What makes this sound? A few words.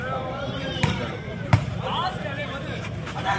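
volleyball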